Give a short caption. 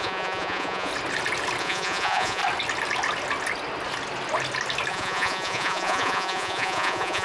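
Tap water running steadily into a stainless steel sink as dishes are rinsed by hand, with a few short clinks of crockery.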